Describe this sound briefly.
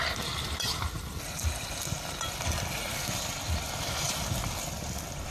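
Chickpeas and potatoes sizzling in masala in a pan while a spoon stirs them, with sharp clacks of the spoon against the pan.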